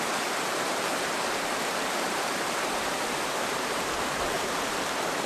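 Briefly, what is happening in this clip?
Small mountain stream rushing and cascading over rocks, a steady rush of water.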